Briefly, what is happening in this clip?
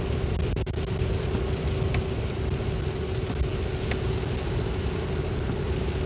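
Inside a moving car on a wet highway: steady low road and engine rumble with tyre noise on the wet surface, under a faint steady hum.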